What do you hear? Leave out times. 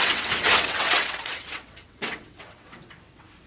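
A paper wall calendar being handled and put up on a cinder-block wall.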